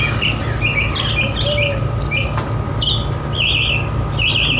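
Small birds chirping: short, quick chirps come in little clusters, one or two clusters a second, over a low steady hum.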